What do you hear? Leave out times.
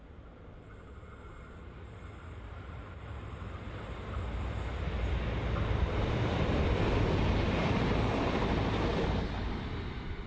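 V/Line VLocity diesel multiple unit approaching and passing.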